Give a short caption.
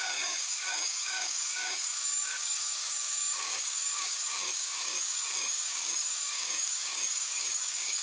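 Angle grinder running with a steady high whine as its disc grinds into a steel machete blade.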